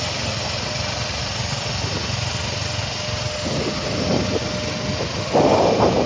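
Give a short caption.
Mini excavator's small engine running steadily at an even speed.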